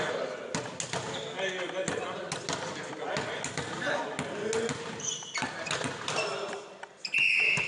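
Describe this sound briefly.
A volleyball bouncing and being struck on a sports-hall floor, with short sharp knocks throughout.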